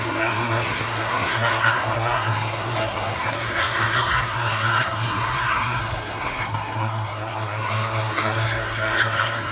Silverstone Circuit, Towcester, UK - British Motorcycle Grand Prix 2017 ... moto grand prix ...
moto grand prix ... free practice four ... Becketts Corner ... open lavaliers clipped to a chair seat ... all sorts of background noise from helicopters to commentary ... needless to say it's a wee bit noisy ...
26 August 2017